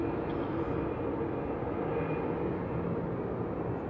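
Jet airliner engines running: a steady rushing noise with a few faint held tones in it.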